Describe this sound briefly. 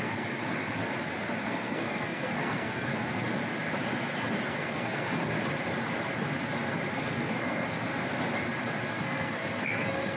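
JR Kyushu 103 series electric train heard from inside a motor car while running: steady wheel, gear and traction-motor noise.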